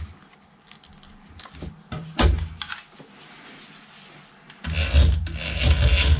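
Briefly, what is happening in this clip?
A few clicks of the toy being handled.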